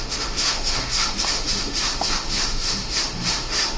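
Dog breathing rapidly in quick hissy puffs, about four a second.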